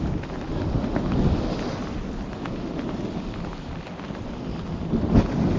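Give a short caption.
Wind buffeting the microphone over the wash of surf on a rocky shore. A few knocks come through.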